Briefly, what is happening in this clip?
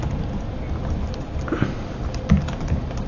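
Computer keyboard typing, faint scattered key clicks.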